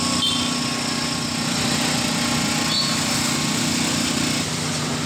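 Matsumoto MGG 2000i inverter generator running steadily while powering lamps, its engine pitch dipping slightly near the end. Two brief high chirps sound over it, about half a second and three seconds in.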